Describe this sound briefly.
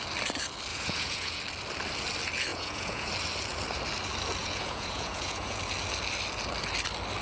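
Toy car's small wheels rolling and rattling over rough forest ground as it is pushed by hand: a continuous crackly clatter of many small clicks.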